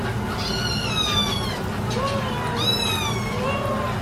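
Young nursing kittens mewing: a high mew that falls in pitch about half a second in, another near the three-second mark, with softer mews overlapping between them.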